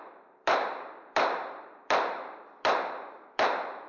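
Second-generation Glock 17 9mm pistol firing six shots at a steady pace, about three-quarters of a second apart. Each report rings on in the echo of an indoor range.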